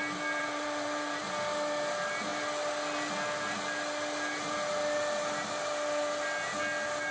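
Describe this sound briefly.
Three-spindle CNC router running, its spindle giving a steady whine in several pitches over a constant rushing noise as it routes a wood board.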